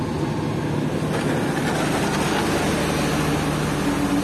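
Steady low hum of the train's machinery heard inside a passenger coach. A rushing noise swells and peaks about halfway through, and a second, higher hum comes in near the end.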